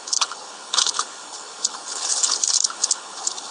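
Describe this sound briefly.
A starling bathing in a shallow plastic tray of water: bouts of splashing and fluttering wings, with droplets pattering.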